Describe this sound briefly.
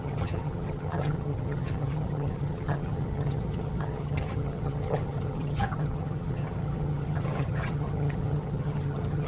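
Insects chirping steadily outdoors: a high chirp pulsing evenly over a continuous higher whine. Underneath is a low steady hum and a few scattered faint ticks.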